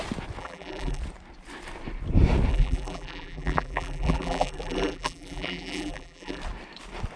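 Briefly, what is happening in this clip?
Footsteps crunching and brushing through dry scrub and stones.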